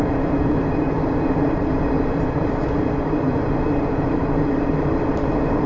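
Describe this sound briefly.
KiHa 110 diesel-hydraulic railcar under way: a steady diesel engine hum over running noise.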